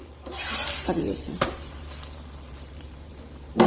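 Metal spatula scraping under an oiled paratha in a nonstick frying pan and turning it over, with the light sizzle of the bread frying. A single louder knock comes near the end.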